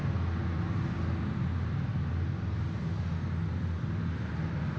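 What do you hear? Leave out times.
Diesel locomotive engine running steadily with a low hum.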